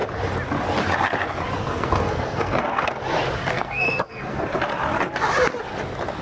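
Skateboard rolling on a hard surface: a steady rolling noise from the wheels with scattered clicks and knocks, and one short high squeak a little past halfway.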